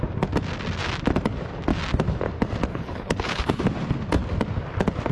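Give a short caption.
Many aerial fireworks going off at once: a dense, nonstop barrage of bangs, pops and crackles, some near and some farther off. A few short high whistles, some falling in pitch, sound through it.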